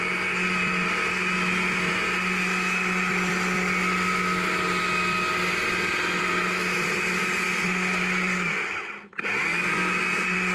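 Electric chainsaw running steadily at full speed while making angle cuts into a small log. It stops for a moment about nine and a half seconds in and starts again.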